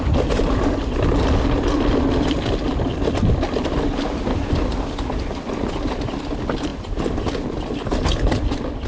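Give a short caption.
Specialized Stumpjumper mountain bike ridden along a dirt trail on freshly fitted tubeless tyres: continuous tyre rolling noise with a constant rattle of clicks and knocks from the bike over rough ground.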